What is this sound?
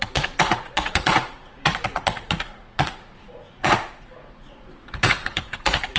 Sound effects > Objects / House appliances
Computer Keyboard Typing
Me typing on a computer keyboard. Recorded with Android mobile phone.
typing, keyboard, computer, type